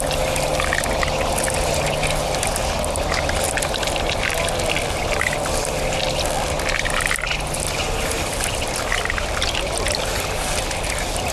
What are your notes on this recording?
Big patches of ice floating on light waves, recorded on the pier of Ontario Place marina. Tascam DR05, EM172 mics